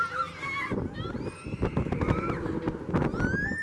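Riders screaming and shrieking on a swinging fairground ride: several high cries that rise and fall in pitch, the longest rising one near the end, over the rush of wind and the ride's rumble.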